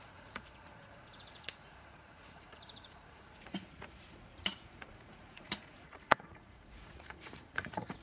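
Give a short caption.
Hands kneading and gathering minced meat on a wooden cutting board, with scattered sharp knocks and taps.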